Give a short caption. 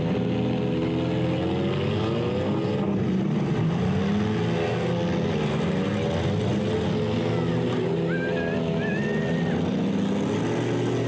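Several compact demolition-derby car engines running and revving at once, their pitches rising and falling as the cars accelerate and back off.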